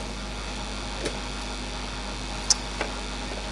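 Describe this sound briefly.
Scattered clicks and knocks over a steady background hiss and hum.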